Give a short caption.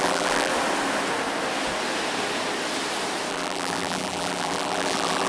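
Sea waves breaking and washing on a shingle beach: a steady rush of surf that swells and eases.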